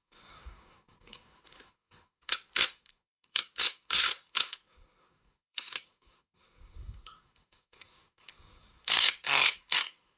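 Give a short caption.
Makita 18V cordless impact wrench undoing nuts in a series of short bursts of rapid hammering, with pauses between them and a few dull knocks.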